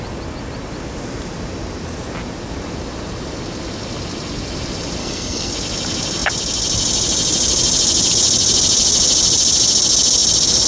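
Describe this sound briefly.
Cicadas buzzing in the trees.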